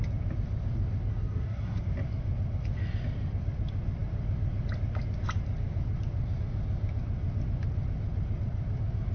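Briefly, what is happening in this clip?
Big rig's diesel engine idling: a steady low rumble, with a few light clicks and taps over it.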